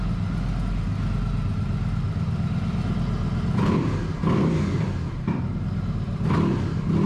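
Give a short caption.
2013 Victory Boardwalk's Freedom 106 V-twin idling steadily.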